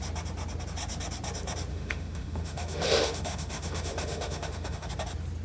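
Colored pencil scratching on paper in a fast run of short, even shading strokes, faint. One short louder sound comes a little past the middle.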